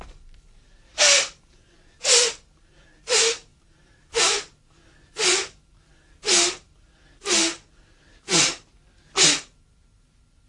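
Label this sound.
breathing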